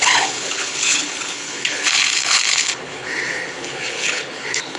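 Metal spatula scraping against a pan while spreading upma over a pesarattu, in a few short rough scrapes with the longest about two seconds in, over a faint steady hiss.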